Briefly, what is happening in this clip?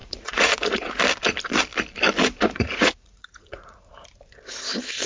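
Close-miked chewing of a mouthful of soy-sauce egg rice with pork belly and kimchi, wet and crunchy.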